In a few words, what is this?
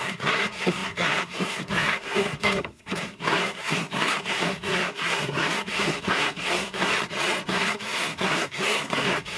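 hand saw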